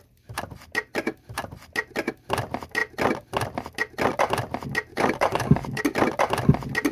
Sound effects > Other
Horror Sound
Movie, Free, Rattle, Nightmare, Scary